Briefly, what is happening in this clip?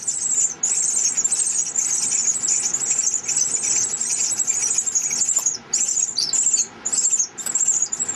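Three pearly-eyed thrasher nestlings begging for food from a parent with shrill, high-pitched squealing calls.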